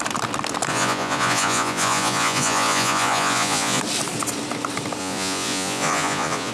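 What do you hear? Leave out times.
Fast typing on a computer keyboard.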